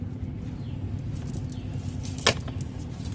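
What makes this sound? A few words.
handling noise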